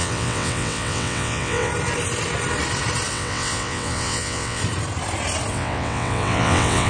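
Gas welding torch flame hissing steadily, with a low rumble underneath.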